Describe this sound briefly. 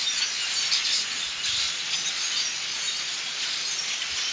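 Large migrating flock of birds calling all at once overhead, a dense, continuous chattering din of many high, squeaky calls blending into a hiss, recorded through a cell phone microphone.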